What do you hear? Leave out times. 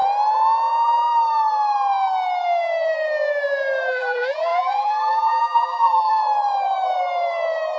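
Police siren on a slow wail.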